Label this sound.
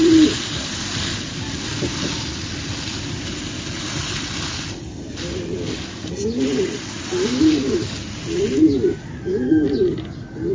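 dove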